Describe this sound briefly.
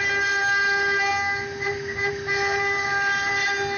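A 2.2 kW water-cooled spindle on a CNC wood router routes a groove in a wooden board. It makes a steady, constant-pitch whine, with the rasp of the bit cutting wood underneath.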